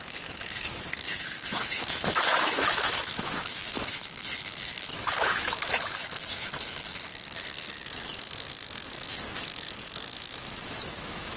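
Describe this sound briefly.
Spinning fishing reel being cranked in spells: a fast ratcheting clicking that stops and starts with short pauses.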